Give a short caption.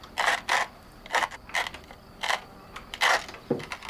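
Cutlery and crockery being handled at a breakfast table.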